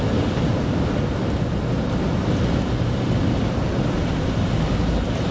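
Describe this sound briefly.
Steady rush of air over a Schweizer two-seat glider's canopy and airframe, heard from inside the cockpit as a loud, even, low rumble with no engine note.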